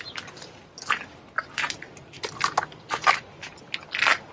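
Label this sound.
footsteps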